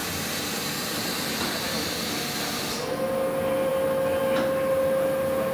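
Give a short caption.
Large CNC horizontal floor boring machine running with a steady mechanical hum.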